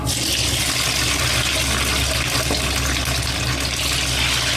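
Chicken wings sizzling in hot oil in a wok: a steady frying hiss that starts sharply as the first wing goes into the pan.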